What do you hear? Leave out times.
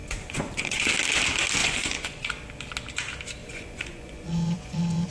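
A plastic vacuum bag crinkles a few times and two short beeps sound.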